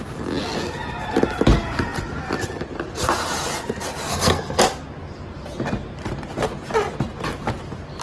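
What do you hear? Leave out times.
Sharp clicks, taps and rustles of a dashcam's box and accessories being handled and unpacked.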